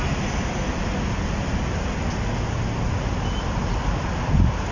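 Steady street traffic noise from passing cars, with a brief low thump about four and a half seconds in.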